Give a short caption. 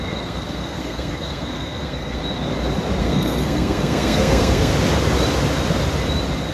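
Tropical night ambience: a steady, high-pitched chorus of pulsing chirps over a low rumble.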